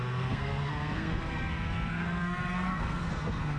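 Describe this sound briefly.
IAME KA100 100cc two-stroke kart engine at full racing load, heard from on board: its pitch climbs steadily along each straight and drops sharply as the kart slows for each corner, several times over.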